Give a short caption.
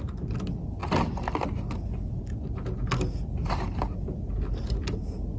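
Irregular small clicks of .22 LR cartridges being pressed one at a time into a ProMag 18-round Glock 44 magazine whose spring is very stiff, so each round goes in with effort.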